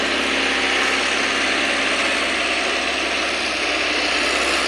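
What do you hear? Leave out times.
Cameco SP1800 sugarcane loader running steadily as it works its boom and grab, a continuous mechanical engine noise.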